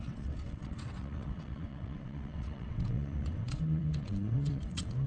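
Thin steel shims clicking and clinking lightly as they are handled and fitted onto the bracket screws at an axle spindle, over a low steady hum. A low wavering hum comes in about three seconds in.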